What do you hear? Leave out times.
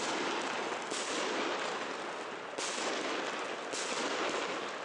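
Aerial fireworks bursting in rapid succession: an unbroken din of bangs and crackling.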